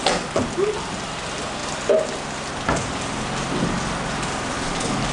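A steady hiss, like rain on a surface, with scattered clicks and knocks and a few brief squeaks.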